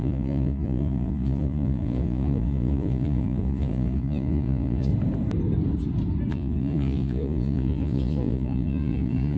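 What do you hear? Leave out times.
Airbus A320-family airliner's jet engines at takeoff thrust, heard inside the cabin as a loud, steady rumble.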